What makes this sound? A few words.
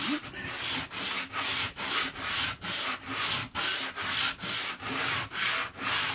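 sandpaper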